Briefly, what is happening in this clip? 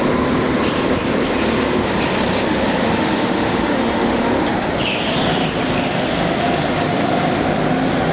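Go-kart engines running hard from the driver's seat, their pitch rising and falling again and again as the karts accelerate and lift through corners.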